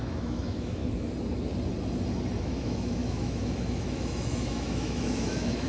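Aircraft engine running steadily on an airport apron: an even rushing noise with a faint low hum underneath.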